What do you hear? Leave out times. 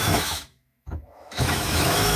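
Cordless drill boring into a cabinet shelf, running in long bursts with four short stops between them.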